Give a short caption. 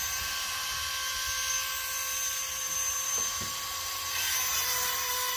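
Small handheld rotary tool with a grinding stone, running at a steady high-pitched whine while sharpening the cutters of a chainsaw chain.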